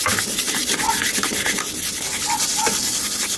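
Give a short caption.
Sandpaper rubbed by hand back and forth over a varnished wooden bench leg, a steady rapid scratching: sanding down the finish between coats of polyurethane varnish.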